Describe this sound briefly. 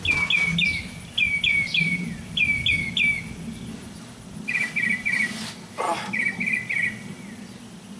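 Songbirds chirping in quick repeated phrases.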